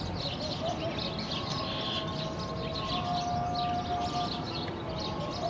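Birds chirping busily in quick, high calls, with a few faint steady tones held underneath.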